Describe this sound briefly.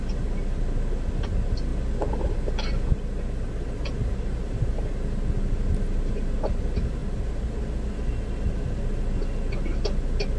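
Steady low rumble inside a stationary car's cabin, from the idling engine and the ventilation fan, with a few faint scattered ticks.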